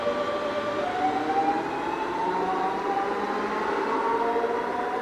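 DB class 425 electric multiple unit pulling away, its traction motors giving a whine that rises in pitch as it accelerates, stepping up about half a second in.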